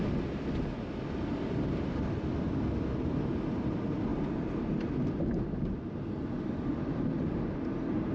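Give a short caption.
Steady low rumble of a car driving along a city street, heard from inside the cabin: engine and tyre noise.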